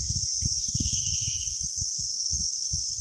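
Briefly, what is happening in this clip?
Steady high-pitched chirring of insects.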